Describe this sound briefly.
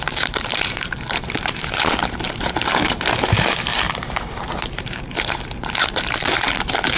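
Trading card pack wrappers crinkling and tearing as they are ripped open by hand, in irregular clusters of crackles with short pauses between.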